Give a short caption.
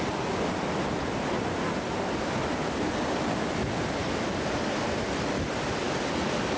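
A waterfall's water rushing, a steady even roar of falling water with no let-up.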